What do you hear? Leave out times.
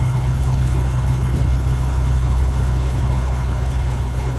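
A Ferrari 488's twin-turbo V8 running at low revs as the car pulls slowly away, with a steady hum.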